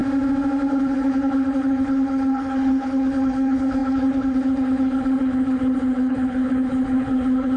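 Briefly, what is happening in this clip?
FPV quadcopter's electric motors and propellers whining steadily in cruising flight, heard from the onboard camera over the rush of wind.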